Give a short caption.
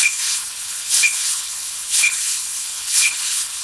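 Wire brushes swept in continuous circles on a coated drum head, a steady swish that swells and eases with each beat as pressure is put on the brushes.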